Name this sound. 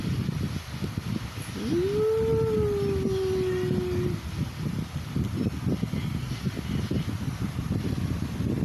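puppy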